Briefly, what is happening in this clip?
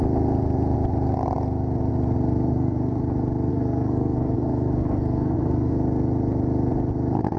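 Motorcycle engines running steadily in a group ride, heard from a rider's helmet camera.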